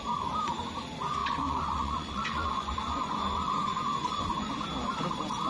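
Many caged zebra doves (perkutut) cooing at once, a dense overlapping chorus of short, rhythmic coos with no break.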